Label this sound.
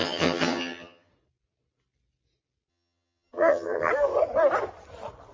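dog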